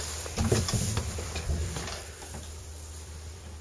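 A wooden cabin door being opened by its handle, with a few light clicks and knocks, over a low steady hum.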